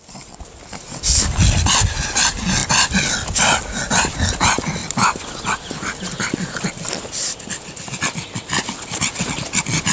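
A brachycephalic dog panting noisily in quick breaths, about two to three a second, faint at first and loud from about a second in. This is the obstructed breathing of brachycephalic obstructive airway syndrome, still present after corrective surgery.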